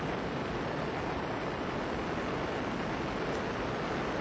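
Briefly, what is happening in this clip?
Steady rushing noise of an FPV model plane in flight, picked up by its onboard camera microphone: wind and the electric motor as one even noise, with no clear motor whine.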